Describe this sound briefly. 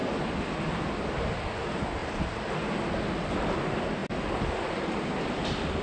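Feet wading through shallow river water in an enclosed concrete culvert: a steady, uneven sloshing of water.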